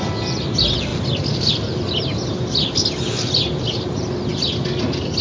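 Common house martins twittering: faint, short, high chirps that fall in pitch, about two a second.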